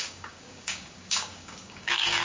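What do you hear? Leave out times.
A spoon stirring dressing in a ceramic bowl, scraping and clicking against the sides.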